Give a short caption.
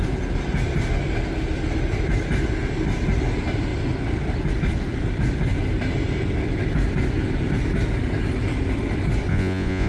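ChS7 electric locomotive hauling a passenger train past at speed.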